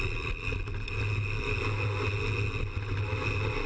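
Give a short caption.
Mountain bike ridden fast on a dirt trail, heard from a camera mounted on the bike: a steady low rumble of wind on the microphone with the tyre rolling over dirt, and frequent small rattles and knocks from the bumps.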